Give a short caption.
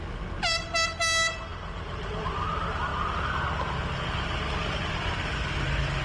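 Emergency vehicles passing slowly on a gravel road, with engine and tyre noise throughout.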